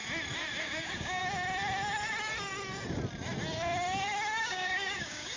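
Engines of Thunder Tiger MTA4 radio-controlled monster trucks whining at high pitch, rising and falling with the throttle. One climbs in a long rising whine about three and a half seconds in.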